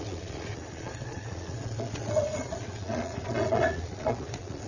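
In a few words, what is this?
frying pan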